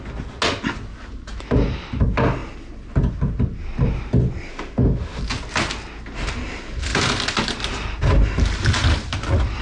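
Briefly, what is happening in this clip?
Wall demolition: irregular wooden thuds, knocks and scraping as wall material is pulled out, with many strikes of varying loudness close together.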